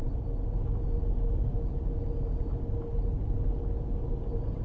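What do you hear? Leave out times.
Amtrak passenger train running at speed, heard from inside the car.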